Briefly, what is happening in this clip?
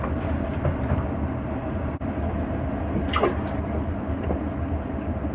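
Two cats eating grilled mackerel from plastic bowls: chewing and licking.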